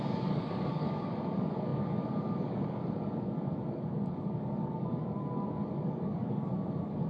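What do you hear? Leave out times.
Steady cabin noise inside an Airbus A320 on descent toward landing: a loud, even low rumble of the engines and the air rushing past the fuselage, with faint steady engine tones above it.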